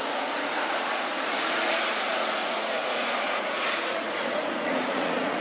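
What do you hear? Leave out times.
A pack of Super Pro race trucks running at speed on an oval track. Their engines rise and fall in pitch as they accelerate and pass.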